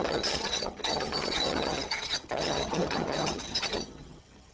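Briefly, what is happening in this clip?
Many glass bottles clinking and rattling against each other in repeated bursts as they are shoved and rummaged through, with a bright glassy ring.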